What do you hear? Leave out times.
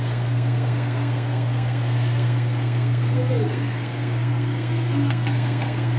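Whirlpool bathtub's jet pump running with a steady low hum over a haze of churning water.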